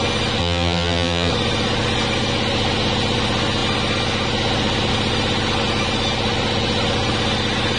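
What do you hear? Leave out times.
Sawmill band saw running steadily and ripping cananga (ylang-ylang) wood into narrow beams: a continuous machine hum with an even, unbroken cutting noise.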